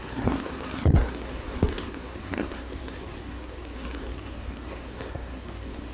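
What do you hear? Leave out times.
Footsteps.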